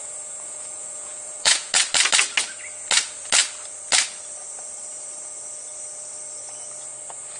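Airsoft gun shots, about nine sharp cracks starting about a second in. A quick string of six comes first, then three more spaced about half a second apart.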